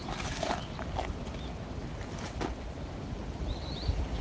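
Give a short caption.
Outdoor woodland ambience: small birds give short high chirps now and then over a steady background hiss.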